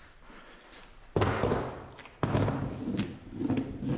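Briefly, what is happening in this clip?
Airsoft rifle magazines knocked and set down on a wooden chipboard workbench by a gloved hand: a string of thuds and knocks.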